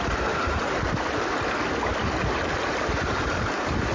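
Steady rush of the Rangitata River's water flowing past.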